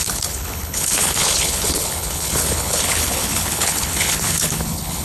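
Footsteps rustling and crunching through dry leaf litter and brush, with irregular snaps and crackles.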